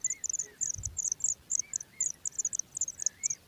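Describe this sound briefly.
Pipit nestlings begging at the nest.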